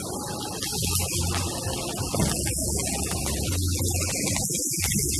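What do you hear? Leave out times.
Chopped onion and sliced sucuk sausage sizzling faintly in hot olive oil in a frying pan, under a steady low electrical hum.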